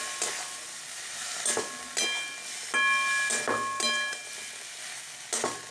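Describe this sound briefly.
A metal spatula stirs boiled potatoes and peas in a hot, oiled metal kadai as ginger and green-chilli paste is mixed in, with the food sizzling.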